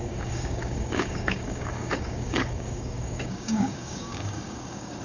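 Crickets chirring steadily in a continuous high-pitched drone. A few scattered sharp clicks come through between about a half and two and a half seconds in.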